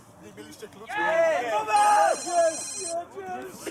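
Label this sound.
phone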